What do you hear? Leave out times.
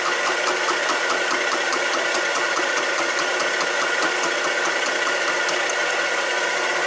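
Milling machine running a face mill across an intake manifold flange: a steady machine whine with a fast, even chatter of the cutter biting the metal.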